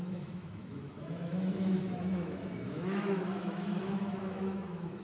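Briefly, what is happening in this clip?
Off-road racing vehicle engine running hard and revving up and down, its pitch rising and falling.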